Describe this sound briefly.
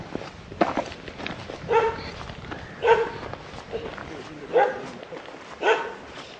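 Dogs barking and yipping.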